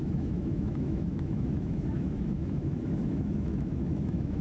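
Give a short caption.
Steady low cabin roar of a Boeing 767-300ER airliner descending on approach with its flaps extended.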